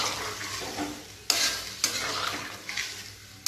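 A steel spatula stirring potato curry in a metal kadai, scraping through the gravy in a few strokes, each starting with a sudden louder scrape, while the gravy sizzles.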